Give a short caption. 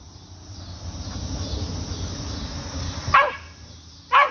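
Cocker spaniel barking up into a tree at a cicada: about eleven single sharp barks at uneven intervals, a few of them close together. Behind them runs a steady high drone from cicadas in the tree.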